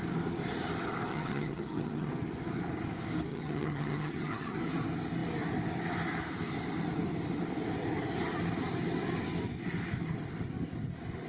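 Boeing 787's twin turbofan engines running steadily at low power as the airliner taxis along the runway, heard from behind the aircraft.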